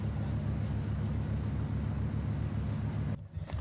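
A dive boat's engine running steadily at cruising speed, a low drone under the hiss of rushing water and wind. Near the end the hiss drops away for a moment while the low drone carries on.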